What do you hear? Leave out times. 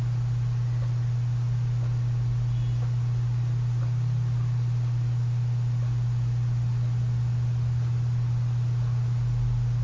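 Steady low electrical hum with a faint hiss behind it, and no speech.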